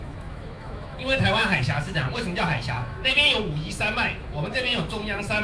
Antinuclear Civic Forum, Sony PCM D50 + Soundman OKM II
台北市 (Taipei City), 中華民國, 24 May 2013, ~20:00